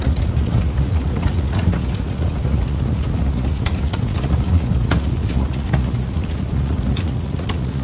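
Fire burning in a fireplace: a steady low rumble with scattered crackles and pops. The sharpest pop comes a little before the end.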